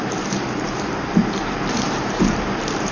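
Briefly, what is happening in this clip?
Close-miked sounds of eating rice and fish curry by hand: wet squishing as fingers mix the rice, with scattered soft mouth smacks and clicks while chewing, over a steady background hiss.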